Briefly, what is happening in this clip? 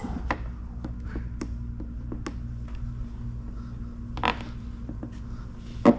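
Scattered light clicks and taps from hands working, over a steady low hum.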